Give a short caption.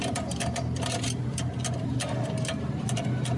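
Rapid, irregular metallic clicks as a long steel rod is worked against a truck's front brake assembly at the backing plate, over a steady low hum.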